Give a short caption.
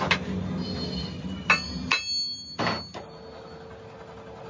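Hammer blows on a crankshaft held in a lathe chuck.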